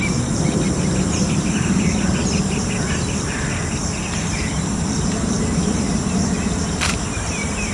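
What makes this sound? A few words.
jungle ambience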